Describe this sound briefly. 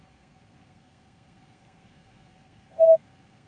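Two short mid-pitched beeps over near silence.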